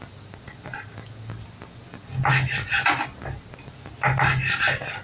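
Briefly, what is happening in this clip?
Kitchen knife cutting raw chicken breast into chunks on a wooden chopping board, in three short bouts of slicing with the blade knocking on the board.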